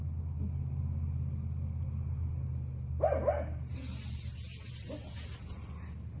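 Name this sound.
dog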